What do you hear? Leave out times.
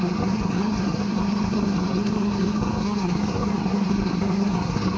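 1978 Johnson 115 hp V4 two-stroke outboard engine running steadily out of the water.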